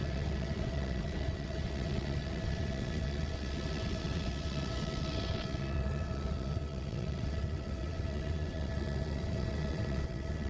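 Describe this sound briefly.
Eurocopter AS350 Écureuil helicopter in flight, heard from inside the cabin: a steady turbine and gearbox whine over the deep rumble of the rotor and airflow.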